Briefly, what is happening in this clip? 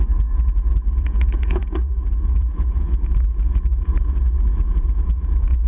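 Wind rushing over the microphone of a bicycle-mounted camera on a fast downhill ride: a loud, steady low rumble.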